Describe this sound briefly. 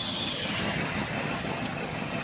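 Tri-ang/Hornby OO-gauge Hall class model locomotive and coaches running along the layout's track with a steady rolling rattle.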